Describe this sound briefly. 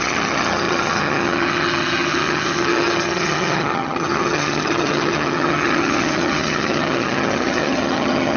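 Monster truck's supercharged V8 engine revving hard, its pitch swinging up and down with each stab of throttle.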